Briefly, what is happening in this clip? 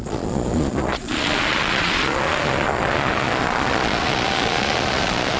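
Whine of a QAV210 quadcopter's Emax 2205 2300 KV brushless motors spinning 5-inch three-blade props, heard from the onboard camera.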